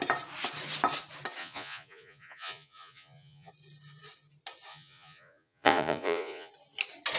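Wooden spatula scraping and clicking roasted spices out of a frying pan onto a steel plate. A quick run of scrapes comes first, then sparser ones, with a last burst of scraping about five and a half seconds in.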